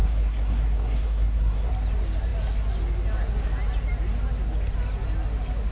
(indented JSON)
{
  "title": "berlin, paul linke ufer - ambience at the Landwehrkanal",
  "date": "2014-10-19 13:00:00",
  "description": "a warm Sunday early afternoon at the Landwehkanal, many people are out on the streets and in parks. at the other side of the canal is a flee market, the drone of a generator, a higher pitched sound of unclear origin, the murmur of many voices, bird's activity in the foreground.\n(SD702, DPA4060)",
  "latitude": "52.49",
  "longitude": "13.43",
  "altitude": "35",
  "timezone": "Europe/Berlin"
}